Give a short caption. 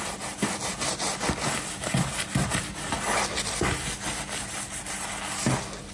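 Foam-laden detailing brush scrubbing in a car bumper's vent.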